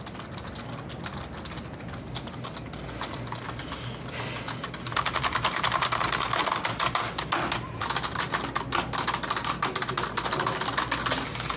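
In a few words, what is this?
computer keyboard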